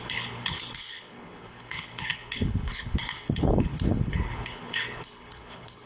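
Metal spoon clinking and scraping against a glass bowl while stirring curry powder and water into a paste, in quick irregular runs of clinks. A duller knock about three seconds in; the clinks thin out near the end.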